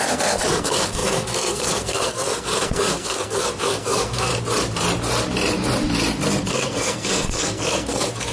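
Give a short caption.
Traditional rope-pulled curd churn (bilona): a wooden churning stick is twirled back and forth in a clay pot of curd, turning against its wooden holder stroke after stroke in a steady, quick rhythm as the curd is churned into butter.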